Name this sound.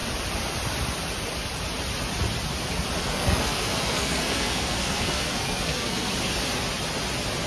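wind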